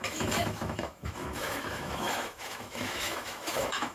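A dog nosing and rummaging through crumpled paper inside a cardboard box: soft, irregular rustling and scraping of paper and cardboard.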